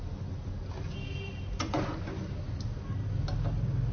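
Steel spoon clinking against a pan while fried gram-flour dumplings are scooped out of hot oil, with a few light ticks and two sharp clicks close together about two seconds in, over the faint sizzle of the oil.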